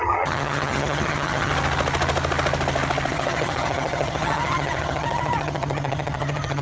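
Light helicopter running on the ground with its rotor turning: a steady low engine hum under a rapid, even beat of the rotor blades.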